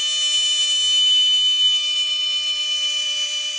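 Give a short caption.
Foredom flex-shaft rotary tool with a small burr running at a steady high whine while engraving glass.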